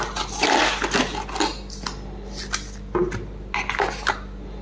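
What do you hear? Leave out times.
Tablet packaging being handled during unboxing: scattered rustles, scrapes and light clicks of box and wrapping.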